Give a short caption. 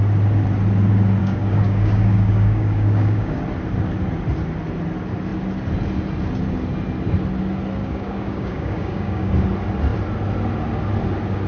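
Schindler Ag Be 4/6 tram running on street track, heard from on board: a steady low motor hum over the rumble of the wheels on the rails.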